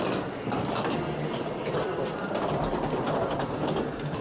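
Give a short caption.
Railway station noise: a train running through, with steady rumble and irregular clatter.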